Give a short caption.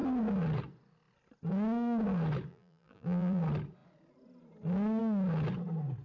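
Lioness roaring in a long bout.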